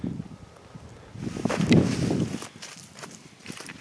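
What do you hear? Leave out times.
Footsteps on loose soil as a person walks between planted rows.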